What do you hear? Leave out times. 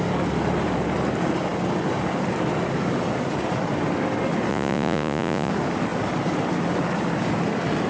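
Motorbike engine running while riding, under a steady heavy rush of wind and road noise; the engine note shifts in pitch a few times.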